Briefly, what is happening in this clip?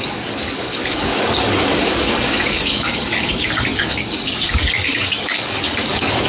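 Hot oil sizzling and crackling in a cast-iron pot over a wood fire.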